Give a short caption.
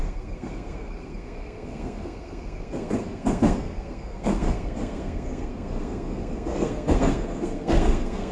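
Inside a moving 81-760 'Oka' metro train, heard from the car as it pulls away and gathers speed.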